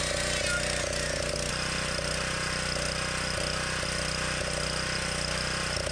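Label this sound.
router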